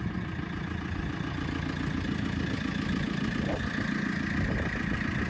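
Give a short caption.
A 2015 JCB 3CX backhoe loader's four-cylinder diesel engine idling steadily.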